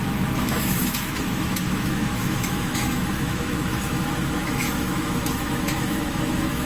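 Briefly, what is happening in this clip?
Vegetables sizzling on a hot grill grate over a steady, fan-like mechanical hum, with a few sharp clicks of metal tongs against the grate as the pieces are turned.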